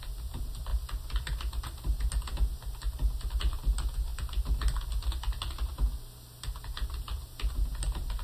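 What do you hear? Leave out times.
Typing on a computer keyboard: a quick, irregular run of key clicks as a sentence is typed, over a low steady hum.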